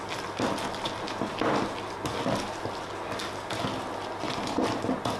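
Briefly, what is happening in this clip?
Spoon knocking and scraping against a glass mixing bowl while thick cake batter is folded: a few irregular knocks.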